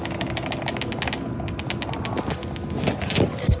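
Bop It toy spinning on a concrete floor, its plastic body ticking against the floor in quick, irregular clicks. A single heavy thump comes near the end.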